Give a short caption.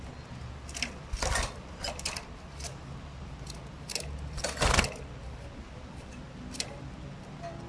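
Canaries in a wire cage.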